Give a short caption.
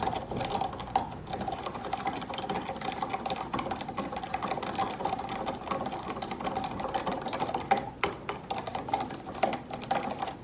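A plastic knife stirring salt into water in a plastic cup: a fast, steady run of small clicks and scrapes against the cup, fairly faint, with a thin steady tone underneath.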